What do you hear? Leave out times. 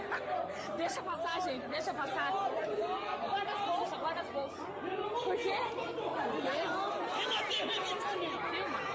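Many voices talking over one another in a large, reverberant hall: a congregation in uproar.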